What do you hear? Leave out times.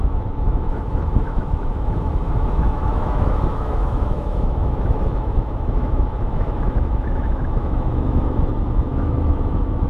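Honda X-ADV's 745 cc parallel-twin engine under way on the road, mixed with heavy wind noise on the camera microphone.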